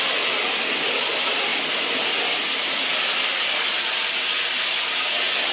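High-pressure water jetter wand spraying a jet of water onto a metal channel drain grate and the concrete around it: a loud, steady hiss of spray, washing the grate down.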